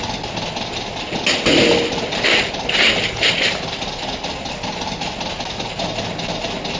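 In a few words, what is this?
bangs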